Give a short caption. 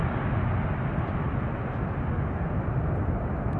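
Boeing 747 jet engines at takeoff power, a loud, deep rumble.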